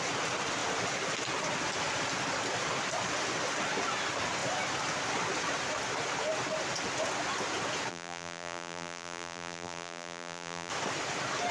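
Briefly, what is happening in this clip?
Steady heavy rain falling into standing floodwater and on the surrounding foliage: a continuous, even hiss of drops splashing.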